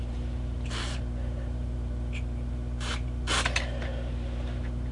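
Small handling noises at a hobby workbench: a few brief scrapes about a second and three seconds in, then a short clatter of small clicks from laser-cut wooden truss parts being moved on the board, over a steady low hum.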